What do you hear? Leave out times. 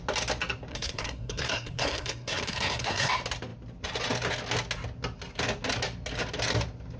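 Plastic housing of a Canon Pixma MG5220 inkjet printer being handled and pried apart with a screwdriver: irregular clicks, knocks and rattles of plastic parts and clips.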